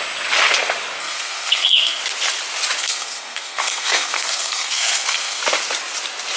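Scattered rustling and light knocks from handling sticks and leaves on leaf-littered ground, with a short high chirp about one and a half seconds in.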